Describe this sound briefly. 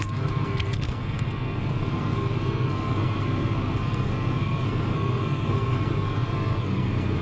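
Tractor engine running steadily, heard from inside the cab, with a few light clicks along the way.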